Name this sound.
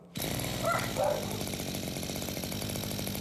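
brushcutter engine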